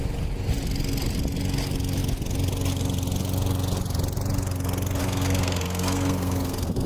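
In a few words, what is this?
lawn mower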